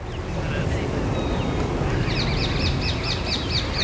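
Outdoor ambience fading in over a steady low background noise. About halfway in, a bird starts calling a fast run of repeated high chirping notes, about four or five a second.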